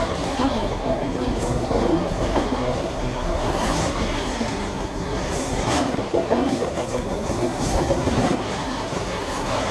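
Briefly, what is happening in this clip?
Freight train of autorack cars rolling past close by: a steady rumble of steel wheels on the rails, broken by frequent clanks and clicks from the cars and wheels.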